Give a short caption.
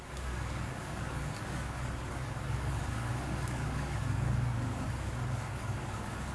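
Steady low hum and rumble of background noise, with a few faint clicks scattered through it.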